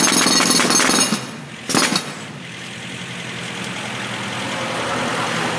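Jackhammer breaking pavement with rapid, even hammering that stops about a second in. A single sharp clank follows, then an engine idles steadily.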